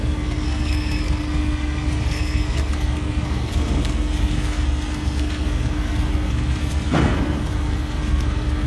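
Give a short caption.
Vacuum membrane press running through its vacuum cycle.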